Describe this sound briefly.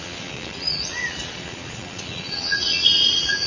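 Forest ambience: birds chirping and whistling in short calls over a steady background hiss.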